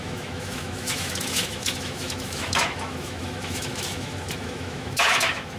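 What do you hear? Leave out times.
Stainless-steel wire cooling rack and its metal tray being handled: a few short, sharp metallic clatters.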